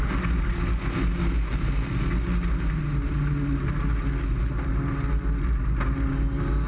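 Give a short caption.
Lancia Delta Integrale's turbocharged 2.0-litre four-cylinder engine under hard acceleration, its pitch climbing and dropping again and again through gear changes and corners, with a constant deep rumble underneath.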